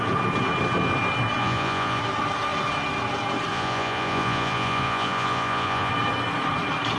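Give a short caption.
Model train running along the layout track: a steady electric whine over the even rumble of its wheels on the rails.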